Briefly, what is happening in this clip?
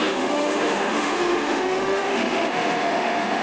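Engines of several midget race cars racing together on a dirt oval. The engine notes keep rising and falling as the cars pass through the turns and accelerate down the straights, many pitches overlapping.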